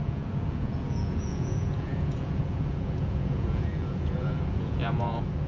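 Passenger train running, heard from inside the carriage: a steady low rumble throughout. A short burst of a man's voice comes near the end.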